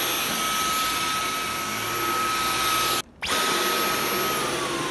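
Dyson V11 cordless stick vacuum running in auto mode with its repaired Torque Drive brush head on a rug: a steady suction rush with a steady whine over it. The sound drops out for a split second about three seconds in, and the whine steps down a little in pitch about four and a half seconds in.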